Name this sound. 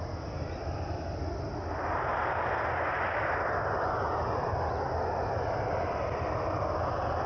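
jet engine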